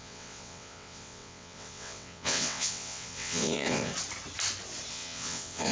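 Sharp clicks and knocks from handling a pistol crossbow and a cardboard archery target box: one snap about two and a half seconds in, another about four and a half seconds in, and a loud knock near the end. Between the first two there is a short low hum.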